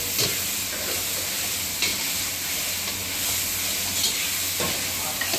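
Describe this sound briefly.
Chicken, tomatoes and green chillies sizzling in a hot karahi while a metal spatula stirs them, scraping and knocking against the pan.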